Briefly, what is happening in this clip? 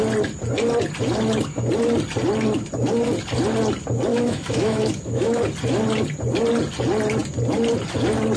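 Consul 13 kg top-load washing machine (CWE13AB) agitating a full load of clothes in water.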